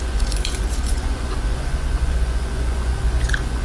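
A person chewing a psilocybin (magic) mushroom, with a few crisp bites in the first second and another about three and a half seconds in, over a low steady hum.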